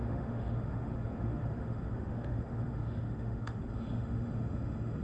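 Small metallic clicks of a hook pick and tension wrench working the pins in a Master Lock Lockout padlock's cylinder, one sharp click about three and a half seconds in. Under it runs a steady low rumble, with a faint short falling chirp about once a second.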